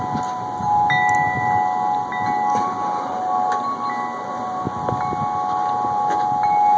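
Wind chimes ringing, several long-held notes overlapping, with new notes struck about half a second in and again a little later, over light wind.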